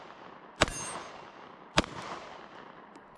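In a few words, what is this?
pistol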